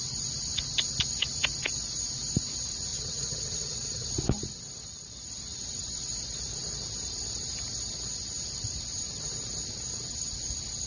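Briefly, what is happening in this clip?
Steady, high-pitched chorus of insects in a summer field.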